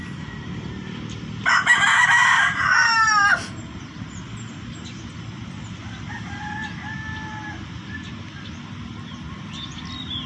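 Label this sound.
rooster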